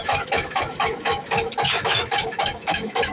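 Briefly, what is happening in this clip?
Small farm tractor's engine running with an even, rapid beat of firing pulses as it drives across tilled soil.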